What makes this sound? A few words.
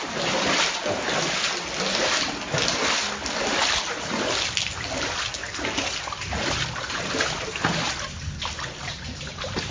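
wading footsteps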